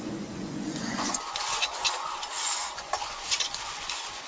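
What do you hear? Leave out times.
Light handling sounds of a paper template and a piece of leather being moved on a workbench: scattered soft taps, clicks and rustles over a steady low hum.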